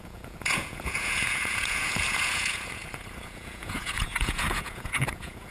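A person jumping from a cliff with the camera hits a river with a loud splash about a second in, followed by a couple of seconds of rushing, bubbling water around the submerged microphone. Near the end comes irregular splashing and water slapping the microphone as he surfaces and swims.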